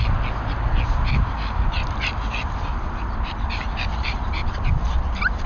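Small dogs, a Yorkshire terrier and a Bichon, playing on grass under a steady wind rumble on the microphone. There are short high scratchy sounds at irregular spacing throughout and a brief rising whine near the end.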